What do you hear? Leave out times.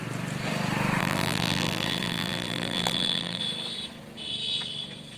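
A motor vehicle passing.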